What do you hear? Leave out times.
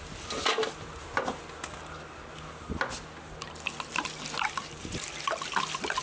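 Water poured in a thin stream from a clay jug onto fresh greens in an aluminium basin, splashing and trickling as the greens are rinsed.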